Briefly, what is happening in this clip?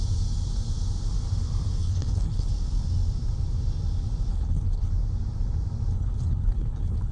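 Steady low road and engine rumble of a car, heard from inside the cabin while driving.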